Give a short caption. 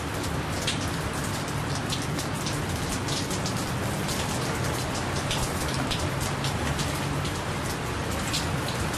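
Steady rain falling, with many separate sharp drop hits standing out above the even hiss of the downpour.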